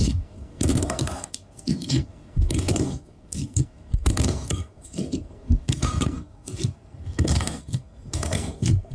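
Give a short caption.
A thin, brittle coloured layer in a glass baking dish cracking and crunching under pressing fingertips.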